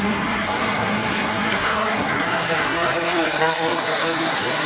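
Several race cars' engines idling together on a grid, a steady, even drone.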